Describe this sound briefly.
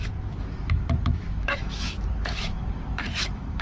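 Steel trowel scraping and smoothing wet cement mortar in many short, irregular strokes.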